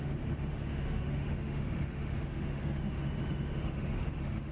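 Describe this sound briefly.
Inside a Scania coach near the rear, cruising on an expressway: a steady engine drone and road noise.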